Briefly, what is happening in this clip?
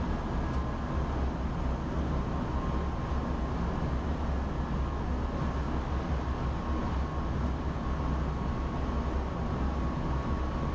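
Cab of an NS ICM electric multiple unit running at speed: a steady low rumble of wheels on the track.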